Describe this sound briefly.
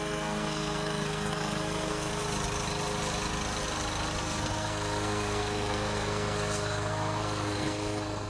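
Gas push mower's small engine running steadily while cutting grass: an even, unchanging engine note as the mower is pushed across the lawn.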